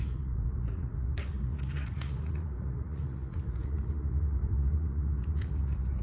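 Unboxing handling noise: paper leaflets and a USB cable being taken out of a silvery plastic bag, giving scattered rustles and short clicks over a steady low rumble.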